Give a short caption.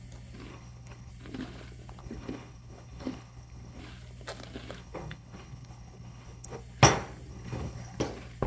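Baby softly chewing and mouthing a baby chip.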